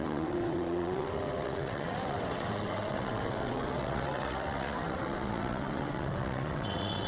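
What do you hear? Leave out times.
A stream of vintage two-stroke scooters climbing a steep hill one after another, several engines running under load at once as they pass close by, their pitches rising and falling.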